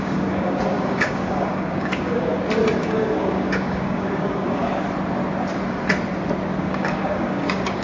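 Semi-automatic bottle labeling machine at work: a steady motor hum with about ten sharp, unevenly spaced clicks as plastic bottles are set on its rollers, labelled and taken off.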